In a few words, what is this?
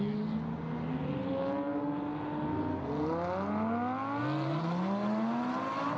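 car engine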